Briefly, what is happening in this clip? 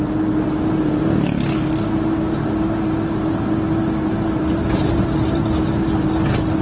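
Isuzu Elf NKR71 diesel truck engine heard from inside the cab while driving, with tyre and road noise underneath. The engine note climbs steadily as the truck accelerates, holds.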